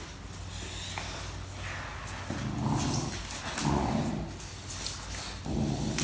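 Great Dane puppy play-growling over a stuffed toy in a tug-of-war: four short low growls in the second half, with scattered clicks.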